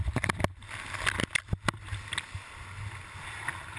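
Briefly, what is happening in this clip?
Steady rushing wind on the microphone of a parasailer's body-mounted camera in flight behind the tow boat.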